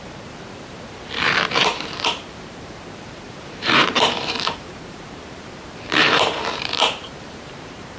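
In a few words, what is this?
knife cutting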